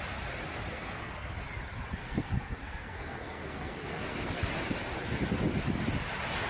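Small sea waves breaking and washing up on a sandy shore in a steady wash of surf, with wind rumbling on the microphone.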